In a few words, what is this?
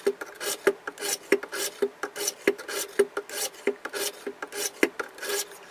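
knife sharpener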